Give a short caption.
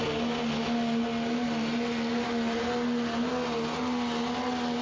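Turbocharged diesel pickup running at full throttle while pulling a weight-transfer sled.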